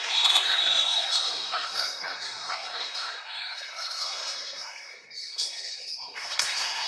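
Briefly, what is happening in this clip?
Basketball game sound in a large, echoing gym: a basketball bouncing on the hardwood court under the talk of players and spectators.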